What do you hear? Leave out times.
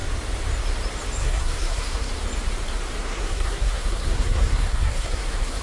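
Wind buffeting an outdoor camera microphone: a gusty low rumble that swells and eases over a steady hiss.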